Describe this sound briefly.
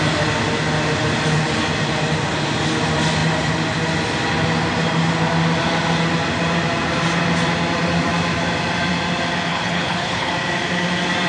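Coal train passing close behind a pair of 90 class diesel-electric locomotives. The locomotives' engine hum and rush grow louder and peak as they go by.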